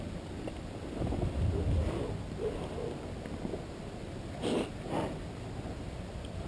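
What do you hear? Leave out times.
A horse nosing right at the microphone.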